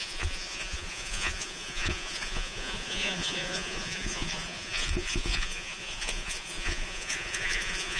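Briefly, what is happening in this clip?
Wind buffeting a body-worn camera's microphone in irregular low thumps over the steady hiss of skis sliding on snow, with faint voices now and then.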